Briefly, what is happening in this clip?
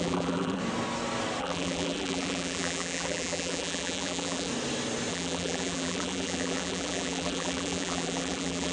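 OKK HM80S horizontal machining center running under power: a steady mechanical hum and hiss.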